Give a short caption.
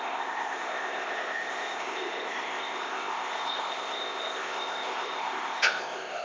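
Nilfisk UHB 51-1500 high-speed floor burnisher running with a steady whine.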